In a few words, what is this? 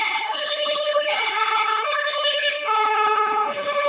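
siren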